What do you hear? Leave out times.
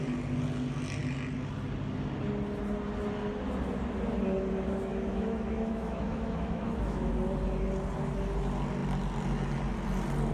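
Race car engines running on track: a steady drone of several engine tones that shift up and down in pitch.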